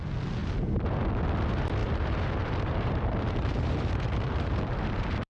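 Wind rushing and buffeting over a helmet-mounted microphone on a moving motorcycle, with the bike's road and engine noise underneath. It cuts off abruptly to total silence near the end.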